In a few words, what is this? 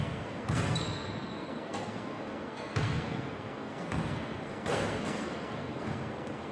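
basketball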